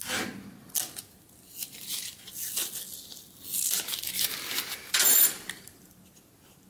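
Blue masking tape being torn and handled in a series of short rips and crinkles as it is pressed over brake caliper pistons to mask them for painting; the loudest rip comes about five seconds in.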